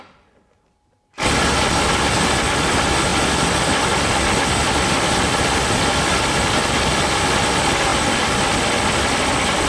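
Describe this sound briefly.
Ryobi ONE+ HP brushless 18 V impact driver hammering continuously at full trigger against heavily torqued nuts, trying to break them loose.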